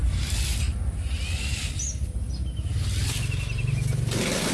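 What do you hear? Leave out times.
Outdoor ambience.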